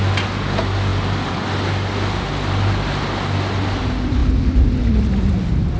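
Catamaran under way: a steady engine drone with water rushing in the wake. About two-thirds of the way through, wind rumbling on the microphone takes over.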